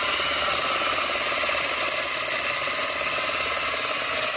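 Ryobi cordless hedge trimmer running steadily, its motor and reciprocating blades working as they are pushed into a stiff, prickly shrub.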